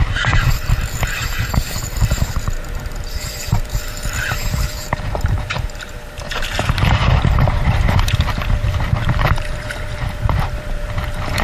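River water lapping and sloshing right at the microphone, with irregular knocks and clicks and louder splashing about six and a half seconds in, while a fish is reeled to the bank.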